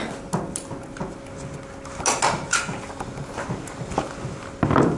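Scattered knocks and clicks of objects being handled in a meeting room, the loudest at the start and about five seconds in, over a faint steady hum that stops shortly before the end.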